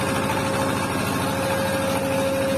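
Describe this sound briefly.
Engine-driven tapioca flour mill running steadily.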